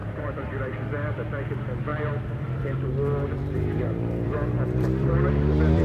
Silverstone Circuit, Towcester, United Kingdom - World Superbike 2003 ... Qualifying ...
World Superbike 2003 ... Qualifying ... part one ... one point stereo mic to minidisk ...
14 June 2003, ~12:00